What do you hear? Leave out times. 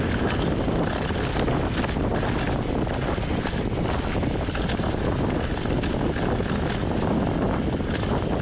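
Wind rushing over the camera microphone on a mountain bike descending a dirt trail at speed, over a steady low rumble with many small rattles and knocks from the tyres and bike on the rough ground.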